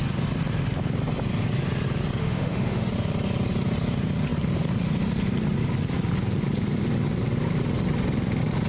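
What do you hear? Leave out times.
Motorcycle riding along at a steady pace, heard from on the bike: a continuous engine and road noise with no changes in speed.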